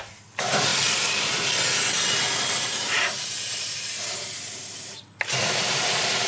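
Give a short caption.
Water misted from a hand spray bottle into a hot bread oven, hissing steadily, to fill the oven with steam for baking.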